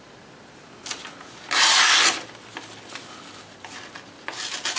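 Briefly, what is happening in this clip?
A knife blade drawn through paper in slicing cuts.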